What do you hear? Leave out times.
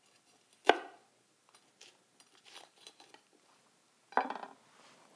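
Chef's knife knocking against a wooden cutting board while the core and seeds are cut out of a red bell pepper, with a little handling of the pepper. There are a few separate knocks.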